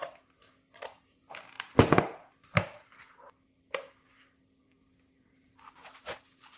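Cardboard box being slit open with a utility knife and its flaps pulled apart: a series of sharp knocks and scrapes, the loudest about two seconds in. In the last couple of seconds, foam and plastic wrapping rustles and crinkles as the product is drawn out.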